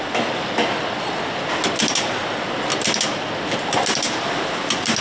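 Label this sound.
factory machinery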